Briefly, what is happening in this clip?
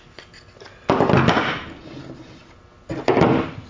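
Metal pliers and a small plastic pipe fitting handled on a workbench: three short bursts of clattering and scraping as the fitting is worked free with the pliers and the pliers are put down on the table.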